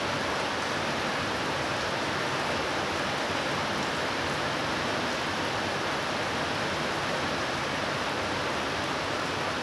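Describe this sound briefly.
Heavy rain pouring down in an intense thunderstorm downpour, a steady, even hiss that does not let up.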